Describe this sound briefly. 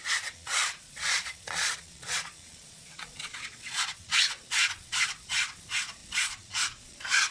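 A flat piece of wood rubbed back and forth over crushed pyrite on a concrete tile floor, grinding the rock to fine powder.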